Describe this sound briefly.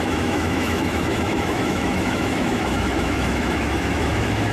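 Freight train wagons rolling past on the rails: a steady rumble of wheels on track.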